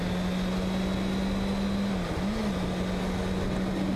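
Kawasaki ZX-6R's inline-four engine running steadily at cruising speed, heard from the rider's helmet camera with wind rushing past. Its pitch dips and briefly rises a little past halfway, then settles again.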